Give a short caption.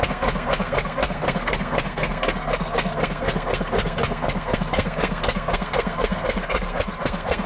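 1975 10-horsepower single-cylinder stationary diesel engine with twin flywheels running steadily under belt drive, its firing an even, rapid thudding beat that does not change speed.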